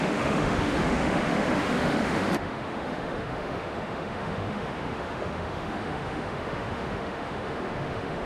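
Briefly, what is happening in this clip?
Pecos River rapids rushing, a steady noisy roar of whitewater over rocks.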